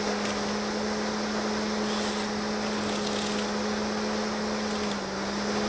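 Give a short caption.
Forestry machine's diesel engine running steadily at high revs, its pitch dipping briefly a few times, with occasional short clicks or cracks over it.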